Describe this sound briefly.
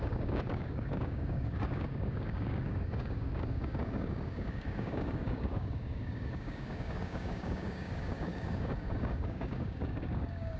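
ATV engine running under way on a gravel road, mixed with dense wind and tyre noise.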